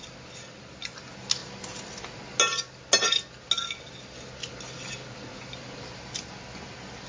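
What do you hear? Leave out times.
Metal fork clinking and scraping against a ceramic dish while picking up salad, in irregular sharp clicks, a few louder ones, over a steady low hum.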